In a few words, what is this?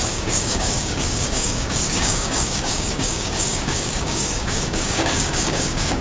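polishing pad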